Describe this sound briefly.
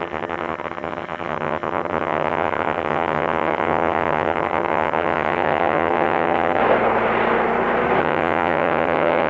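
Gamma Goat six-wheel-drive ambulance driving on a gravel track, its Detroit Diesel two-stroke engine running under load with tyre and gravel noise.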